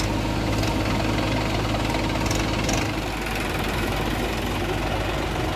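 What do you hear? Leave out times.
Diesel engines of farm tractors and a JCB 3DX backhoe loader idling, a steady low drone.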